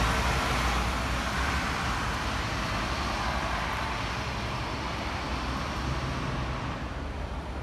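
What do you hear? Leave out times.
Scania K280UB city bus pulling away and driving off, its engine and road noise slowly fading as it moves into the distance, with street traffic around it.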